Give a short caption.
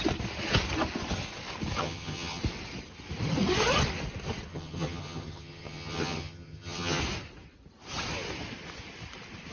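Tent fabric rustling and crinkling in irregular bursts as the tent door is handled and a zipper is pulled.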